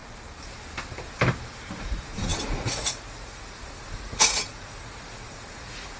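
Tools or small metal parts clinking: a few light knocks and clinks between about one and three seconds in, then one sharp, loud clink about four and a half seconds in.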